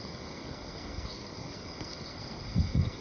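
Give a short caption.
Autumn field insects calling steadily.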